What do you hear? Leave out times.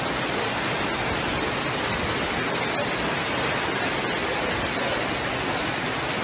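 Floodwater rushing down a street, a steady, unbroken sound of fast-moving water.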